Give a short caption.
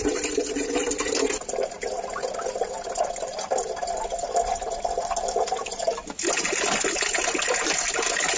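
Water from a stone fountain's spout pouring into a kettle as it is filled, running steadily with a hollow pitched gurgle that shifts in pitch several times.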